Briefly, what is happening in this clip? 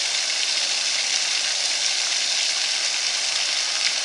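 Steady, high-pitched outdoor background hiss.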